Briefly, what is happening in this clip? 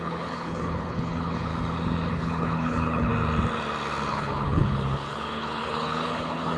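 Kubota M6040SU tractor's four-cylinder diesel engine running steadily as it pushes a front blade and pulls a rotary tiller through paddy mud. It grows louder across the clip.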